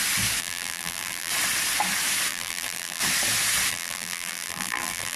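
Chopped vegetables (bell peppers, carrots, broccoli) sizzling steadily in hot oil in a metal pan as they are stir-fried with a wooden spatula, with two sharp knocks of the spatula against the pan near the end.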